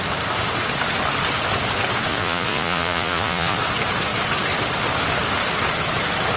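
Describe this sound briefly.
A small river flowing: a steady, even rush of water.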